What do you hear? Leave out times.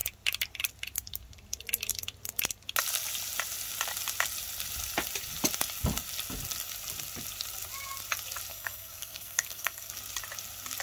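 Mustard and cumin seeds crackling and popping in hot oil.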